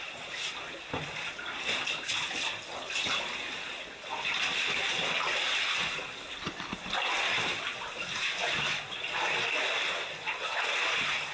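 Boots wading through shallow water, splashing and sloshing in irregular surges that grow louder about four seconds in, with a few sharp knocks earlier.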